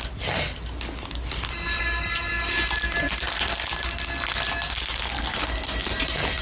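Clear plastic bread bag crinkling as it is handled and pulled open by hand. It is faint at first, with dense crackling from about two and a half seconds in until near the end.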